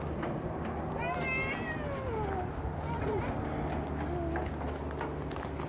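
A young child's high-pitched squeal a little over half a second in, rising and then falling in pitch and trailing off lower.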